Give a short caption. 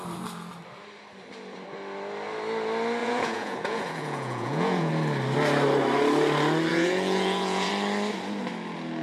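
Fiat Coupe Turbo race car's engine revving hard and easing off again and again as it accelerates, brakes and shifts through a slalom course.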